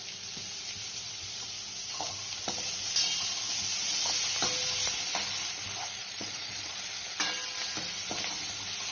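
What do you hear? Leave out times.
Diced carrots and green beans sizzling in oil in a stainless-steel kadai while a slotted steel spatula stirs them, scraping and clinking irregularly against the pan.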